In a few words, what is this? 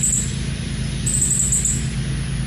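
fan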